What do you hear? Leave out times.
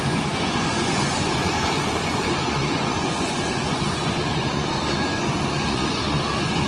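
Steady airport apron noise: distant jet airliners' engines running as they taxi, mixed with the hum of ground service vehicles.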